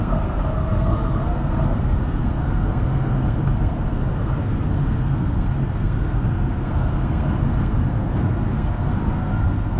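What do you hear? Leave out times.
Alstom Metropolis metro train running steadily at about 85 km/h: a constant deep rumble of wheels on rail, heard from inside the train, with faint whining tones above it.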